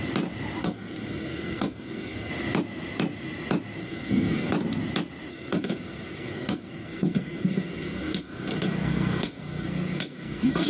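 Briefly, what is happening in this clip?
Hand hammer striking red-hot leaf-spring steel on a steel post anvil while forging a machete blade.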